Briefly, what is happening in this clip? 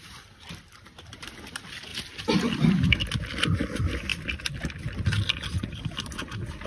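Bernese mountain dog eating dry kibble from a steel bowl.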